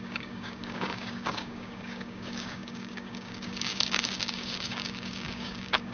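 Whipped cream being squeezed out onto the top of a cake: a soft, rustling hiss for a few seconds with small clicks, ending in a sharp click.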